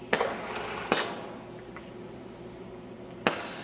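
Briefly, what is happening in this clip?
Automated gantry rig's actuators moving the tooling.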